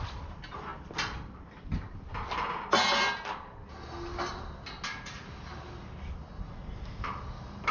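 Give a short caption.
Steel scaffolding being taken apart: irregular metallic clanks and knocks of tubes, frames and perforated steel deck planks, with a rope being handled over the deck, over a steady low rumble.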